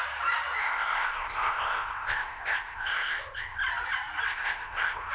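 Toucans calling: a steady run of harsh, rapidly pulsed calls, with a brief higher note about one and a half seconds in.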